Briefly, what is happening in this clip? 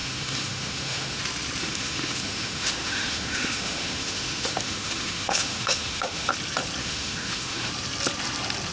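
A cleaver chopping shallots on a thick round wooden chopping block.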